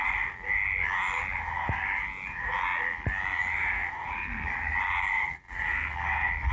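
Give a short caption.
A chorus of many frogs croaking, their rapid, overlapping calls repeating without pause.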